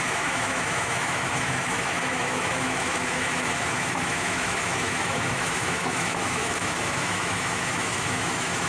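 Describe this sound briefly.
Purple yam sticks deep-frying in hot oil: a steady sizzle of bubbling oil, with a few faint crackles.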